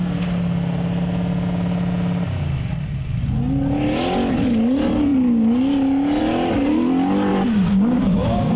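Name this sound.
buggy engine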